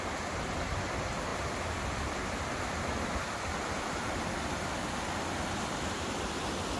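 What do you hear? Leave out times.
Flash-flood water rushing: a muddy waterfall pouring off a cliff and a brown torrent churning over boulders, a steady rush of water.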